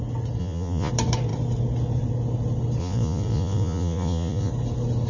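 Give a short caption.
Metal kitchen tongs clicking lightly against a glass baking dish a few times as the beef short ribs are turned, over a steady low hum.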